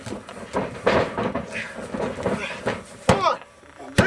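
Voices around the ring, then a single sharp slap near the end: the referee's hand striking the ring mat, the start of a pin count.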